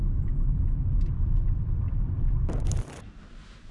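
Steady low road rumble inside a moving car, which stops abruptly a little past two and a half seconds in, just after a short loud rustling burst.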